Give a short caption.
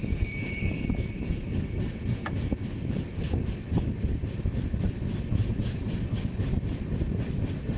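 Express passenger train running at speed, heard from on board.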